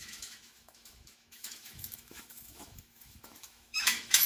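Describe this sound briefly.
Footsteps on gravel and the clicking and rattling of keys and a padlock on a folding metal scissor gate.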